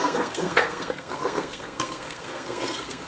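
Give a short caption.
A metal spoon stirring chicken curry in an aluminium pressure cooker, scraping and clinking irregularly against the pot's side and bottom.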